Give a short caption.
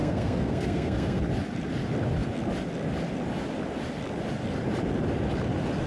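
Wind buffeting the microphone over ocean swell washing against a rock ledge, a steady rushing rumble.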